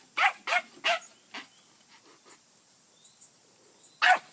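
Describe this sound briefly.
Small dog yapping at a horse: many sharp, short, high barks, mostly in quick runs of two to five.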